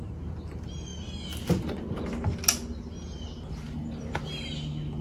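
Songbirds chirping in short falling calls, with a few light knocks and clicks from work on the ambulance body about one and a half seconds in. A faint steady hum comes in near the end.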